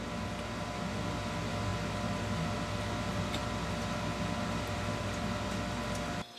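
A steady mechanical hum with a low rumble and a few held tones, like a motor or fan running, cutting off suddenly about six seconds in.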